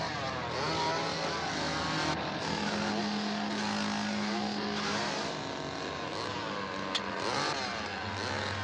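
Two-stroke chainsaw running and revving up and down again and again.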